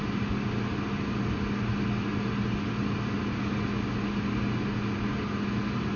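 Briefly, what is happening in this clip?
A steady low machine hum with one strong droning tone and a faint even hiss underneath, unchanging throughout.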